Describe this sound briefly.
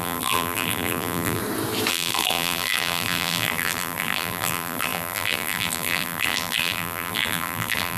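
Dog chewing and crunching on a piece of Korean melon (chamoe), irregular crisp bites and smacks, a few louder crunches among fainter chewing.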